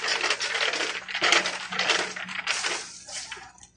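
Plastic rustling and rattling in irregular crackles, as wrapped goods and a plastic shopping basket are handled, dying away near the end over a faint steady low hum.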